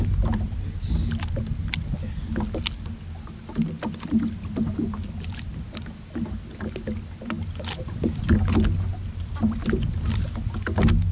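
Steady low drone of an idling watercraft engine, growing louder about three-quarters of the way through, with scattered clicks and knocks of fishing gear being handled on the deck.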